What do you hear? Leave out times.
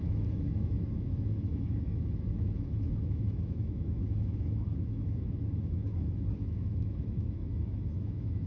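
Jet airliner on its takeoff roll, heard from inside the cabin: the engines at takeoff power and the wheels on the runway make a loud, steady low rumble.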